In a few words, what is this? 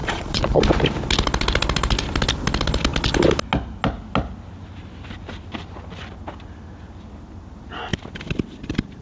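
hammering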